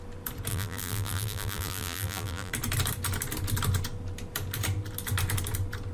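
Typing on a computer keyboard: quick runs of light keystroke clicks with short pauses between them.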